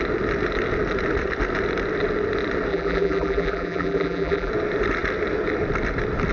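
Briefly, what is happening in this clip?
Steady rush of wind and road noise from a Brompton folding bicycle ridden at race speed, heard from a small camera mounted low on the bike.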